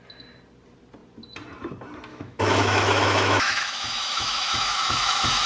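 A Philips bean-to-cup espresso machine starting a coffee: a few faint clicks, then about two and a half seconds in its built-in grinder starts suddenly and grinds the beans in a steady, dense crackling whir, with a low motor hum in its first second.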